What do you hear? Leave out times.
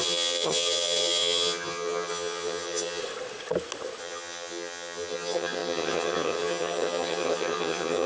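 Underwater sound on a scuba dive: divers' regulators releasing loud bursts of exhaled bubbles several times.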